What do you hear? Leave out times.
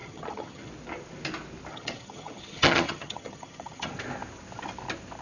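Butter sizzling and foaming on a hot griddle pan as a stick of butter is rubbed across it, with scattered small clicks.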